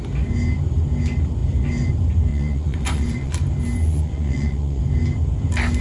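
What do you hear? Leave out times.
Light clicks and taps from a plastic paint bottle and a resin tumbler being handled, scattered over a steady low hum with a faint regular pulse.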